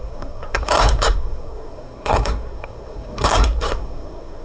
Sound effects > Objects / House appliances
A Rock Em' Sock Em' robot jaw being punched.